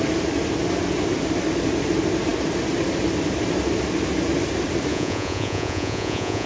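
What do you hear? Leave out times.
Steady rush of a shallow stream flowing over rocks.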